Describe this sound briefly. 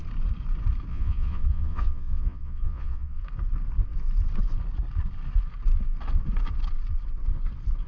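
Mountain bike being ridden on a dirt trail: wind rumbling on the camera's microphone over tyre noise, with frequent small knocks and rattles from the bike going over bumps.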